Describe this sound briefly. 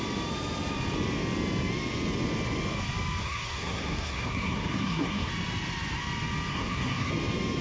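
Small FPV quadcopter's electric motors and propellers whining, several tones rising and falling together as the throttle changes, with a rushing of air under them that swells and fades.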